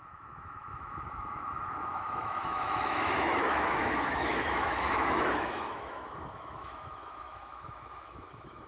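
Double-deck electric regional train passing close by, its rolling noise swelling to a peak in the middle and then fading away.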